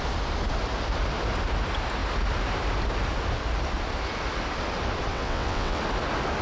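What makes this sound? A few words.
ocean surf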